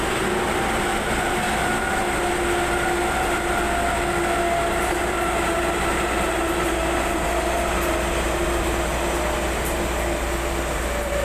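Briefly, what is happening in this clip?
Osaka Metro 23 series subway train running through the tunnel, heard from inside the car.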